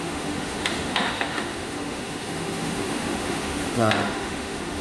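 Drum coffee roaster turning with a batch of Arabica beans tumbling inside, a steady rushing sizzle, with a few sharp pops about a second in as first crack tails off.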